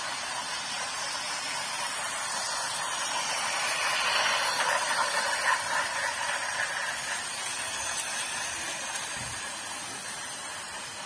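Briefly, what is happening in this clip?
Battery-powered toy trains running on plastic track.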